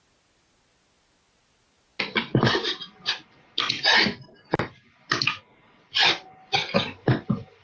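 A string of about a dozen short, sharp, irregular noises close to the microphone, starting about one and a half seconds in after dead silence.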